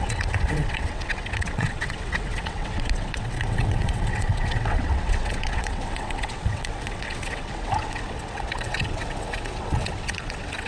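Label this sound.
water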